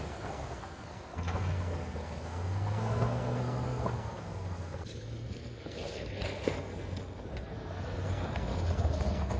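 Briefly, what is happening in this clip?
Mitsubishi Pajero SUV engine running as it drives off-road, its pitch rising and falling with the throttle, over a steady noise of tyres on loose gravel and through shallow water.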